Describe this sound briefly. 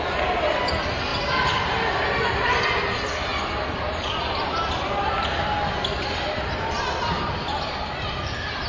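Basketball being dribbled on a hardwood court during live play, with players' and spectators' voices in the gym.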